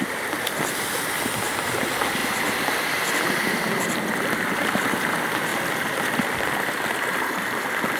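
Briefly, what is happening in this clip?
Steady rain falling on an umbrella canopy overhead, with many small drop hits over an even hiss of rain and running floodwater.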